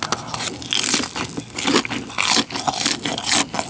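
Close-miked biting and chewing of a deep-fried japchae-mari, a glass-noodle-filled seaweed roll, its crisp batter crunching in a quick, irregular run of crackles.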